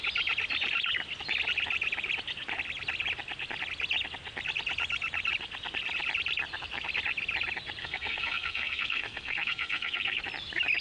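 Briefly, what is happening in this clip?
Black stork chicks calling.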